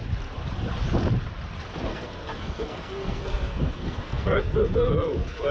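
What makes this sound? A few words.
wind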